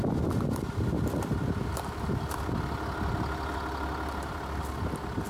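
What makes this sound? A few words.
wind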